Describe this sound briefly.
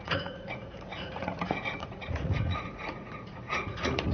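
Chinchillas gnawing apple wood chew sticks: rapid, irregular crunching clicks of teeth on wood, with a few louder knocks.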